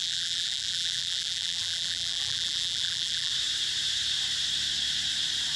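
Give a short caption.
A chorus of cicadas singing in the trees: a steady, loud, high-pitched drone that does not let up.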